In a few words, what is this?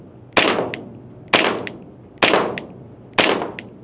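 airsoft pistol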